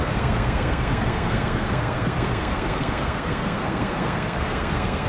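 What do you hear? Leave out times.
Steady rush of flowing river water, with wind buffeting the microphone in a low rumble.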